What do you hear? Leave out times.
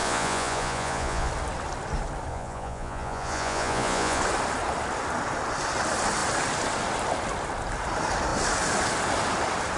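Ocean surf.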